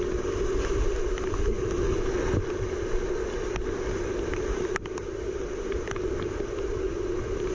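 Steady rush of a creek's whitewater rapids running high, heard from a kayak in the middle of the rapid, with a sharp click about four and a half seconds in.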